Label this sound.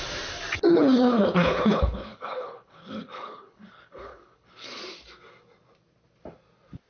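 breathing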